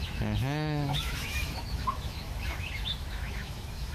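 One drawn-out call about half a second in, rising slightly in pitch, then faint scattered clucks and chirps of farmyard poultry.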